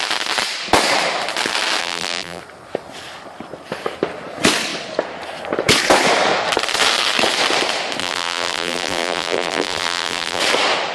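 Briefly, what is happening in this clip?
Fireworks going off in quick succession: a dense, continuous run of sharp bangs and crackling.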